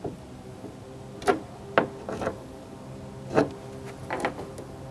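A string of sharp clicks and knocks, unevenly spaced, as metal hardware and tools are handled against the boat's transom, over a faint steady hum.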